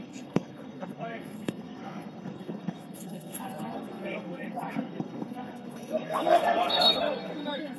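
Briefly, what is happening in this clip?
Players' distant shouts and chatter across an outdoor football pitch.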